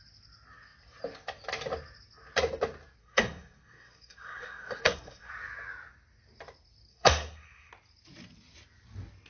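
Plastic front cover being fitted and pressed onto a wall-mounted rotary isolator switch box: a series of sharp clicks and knocks, the loudest about six and a half seconds in. A crow caws twice in the middle.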